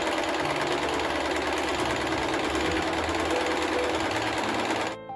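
Electric sewing machine running at a steady speed, stitching a small hem in a shirt, and stopping about a second before the end.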